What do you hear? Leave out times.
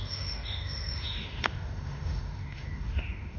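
Outdoor park ambience.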